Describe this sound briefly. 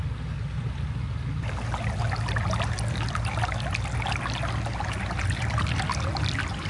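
A shallow stream trickling and splashing over stones, over a steady low rumble.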